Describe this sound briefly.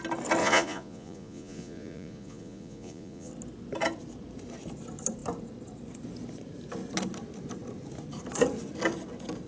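Irregular small clicks, taps and scrapes of hands handling wiring and a plastic fuse holder inside an opened microwave oven, while a replacement high-voltage fuse is fitted.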